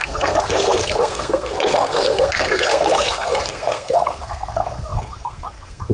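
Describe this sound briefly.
Kayak paddle strokes in calm water.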